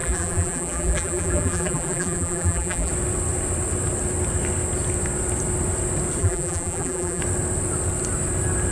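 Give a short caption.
A cat eating wet food from a metal bowl, with faint scattered clicks and smacks of chewing. Beneath it runs a steady low rumble, the loudest sound, along with a steady high hum.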